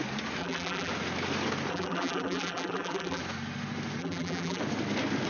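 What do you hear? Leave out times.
Caterpillar crawler bulldozer's diesel engine running under load as its steel tracks roll over piled dirt bikes. Plastic and metal crunch and snap under it, with clanking from the tracks.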